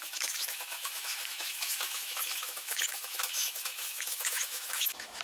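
Hands wiping and smoothing a plastic oilcloth tablecloth with a small cloth: a quick, irregular crinkly rustling and scraping that stops abruptly about four and a half seconds in.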